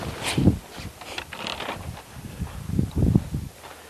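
Footsteps on grass with irregular thuds, and the rustle and knock of clothing and fishing gear (rod, landing net, rod tube) as a man walks.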